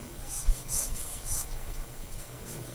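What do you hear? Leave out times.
Blue pencil sketching on drawing paper.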